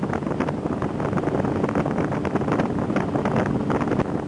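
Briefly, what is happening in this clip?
Tow boat's engine running at speed.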